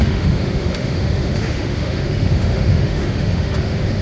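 Steady low rumble of outdoor airfield background noise, with a faint steady hum above it and no distinct events.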